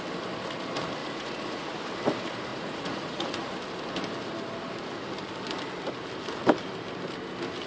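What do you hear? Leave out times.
Car driving in rain on a wet road: a steady rushing of rain and tyre spray.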